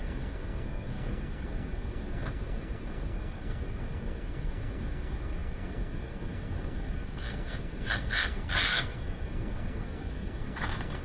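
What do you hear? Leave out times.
Audi 1.8T four-cylinder turbo engine running, a steady low rumble, which after the crankshaft position sensor replacement is the sign that it now starts and runs.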